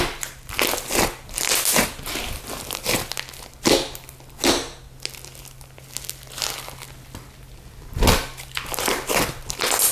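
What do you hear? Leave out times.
Hands kneading, squeezing and stretching a large mass of slime mixed with foam beads, giving irregular bursts of sticky crackling and sharp clicking pops, with brief quieter pauses between handfuls.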